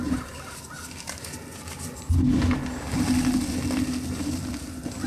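Reformed gym chalk crushed by hand in a plastic tub of chalk powder: soft crumbling, with a louder crunch about two seconds in as a chunk gives way.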